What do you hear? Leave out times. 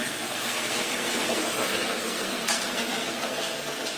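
Electric model trains running on the layout: a steady hum and rattle of small locomotives and coaches rolling over track and points, with a few sharp clicks.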